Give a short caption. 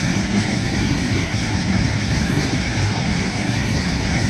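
Freight train of covered wagons hauled by twin electric locomotives rolling past and onto a steel truss bridge: a steady, loud rumble and clatter of wagon wheels on the rails.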